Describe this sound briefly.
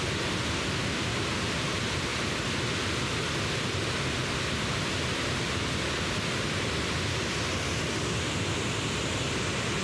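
Muddy floodwater of a stream in spate rushing over a small weir and culvert: a loud, steady rushing of water.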